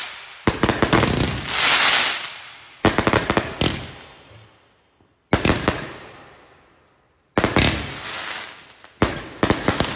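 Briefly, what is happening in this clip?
Aerial fireworks bursting overhead.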